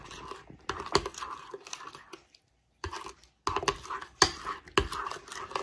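A spoon stirring thick curd thinned with water in a bowl: repeated scraping and sharp clicks of the spoon against the bowl, with two short pauses about halfway through.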